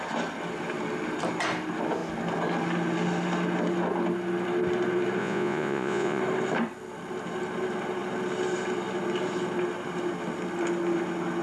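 Engine of a 1948 Humber Pullman MK1 hearse running steadily with a low two-note drone. The drone is cut by a click about six and a half seconds in, then carries on.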